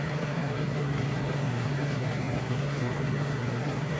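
Emerson microwave oven running with a steady, unchanging low hum while it heats incandescent light bulbs.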